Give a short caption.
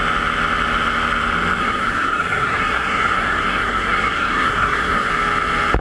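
Yamaha JR120 paramotor engine and propeller running steadily at cruising throttle in flight, one unchanging drone.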